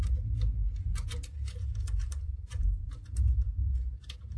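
Irregular small plastic clicks and taps as fingers try to work a small part into place in the P1P printer's plastic top housing, over a low handling rumble; the part is not yet lined up.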